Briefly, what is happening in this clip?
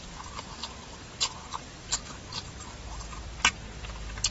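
A person chewing pepperoni pizza close to the microphone.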